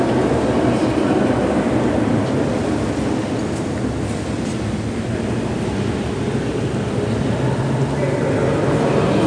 Rue Joseph Lakanal, Toulouse, France - The Jacobins
The Jacobins, a Dominican monastery built in 1229, is an exceptional testimony to southern gothic design. This brick architecture uses the same principles developed for the cathedrals of the kingdom of France.
massive huge reverb captation : Zoom H4n